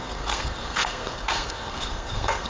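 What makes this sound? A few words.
footsteps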